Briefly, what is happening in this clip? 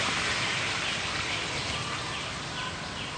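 Outdoor ambience.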